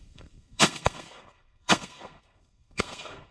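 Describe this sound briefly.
A quick volley of shotgun shots at ducks, each a sharp crack with a short ringing tail.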